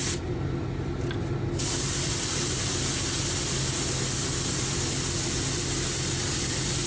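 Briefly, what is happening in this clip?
Gravity-feed airbrush spraying paint: a steady high hiss that stops and starts again half a dozen times, over a low steady hum.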